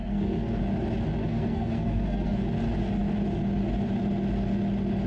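All-terrain vehicle engine running at a steady speed, heard from inside the cab as an even drone with one constant hum. It starts abruptly about a third of half a second in.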